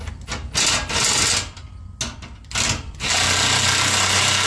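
Rubbing and scraping of a steel exhaust tip being worked into place, with short spells of noise. Then a cordless power tool runs steadily for about two seconds near the end, tightening the tip's clamp.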